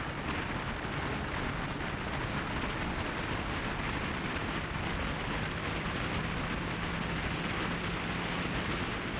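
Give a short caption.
Motorcycle riding at speed: loud wind rush on the microphone over a steady engine hum.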